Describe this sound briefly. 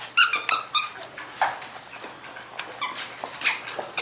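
Squeaker in a plush dog toy being chewed by a basset hound.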